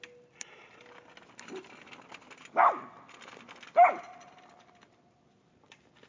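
Dog barking twice, about a second apart, the second bark trailing off into a short whine.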